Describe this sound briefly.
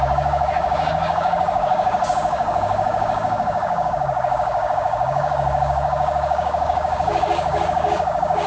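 Fire engine's siren held on one steady, unbroken tone, heard loud from inside the cab. Underneath.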